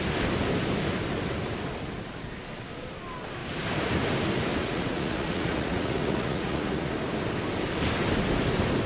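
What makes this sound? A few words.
ocean waves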